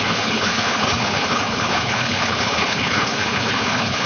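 Steady, loud rush of the deep fryer's blower running, with hot grease sizzling around burgers being lowered slowly into it.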